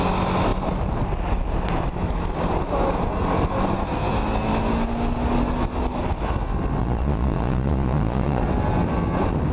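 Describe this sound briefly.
TVS Apache RR 310's 313 cc liquid-cooled single-cylinder engine running hard at speed, heard from the rider's seat with wind rushing over the microphone.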